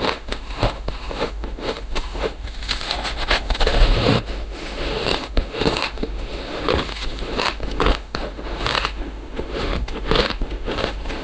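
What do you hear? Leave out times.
Close-up crunching and chewing of a mouthful of crushed purple ice, a dense run of sharp crackles and cracks.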